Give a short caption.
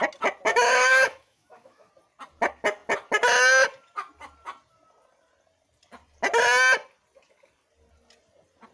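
Bangkok gamecock calling over and over.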